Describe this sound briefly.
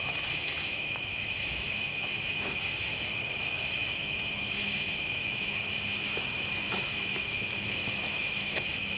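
Steady, unbroken high-pitched chorus of night insects, with a handful of short sharp clicks and pops standing out above it.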